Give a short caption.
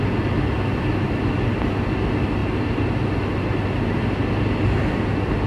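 Steady background hum and rumble, a constant machine-like drone with no distinct events.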